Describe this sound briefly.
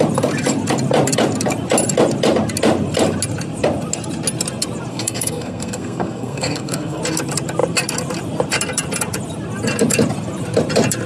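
Dense, irregular clicks and metallic knocks, typical of hand tools and metal parts being handled during mechanical work.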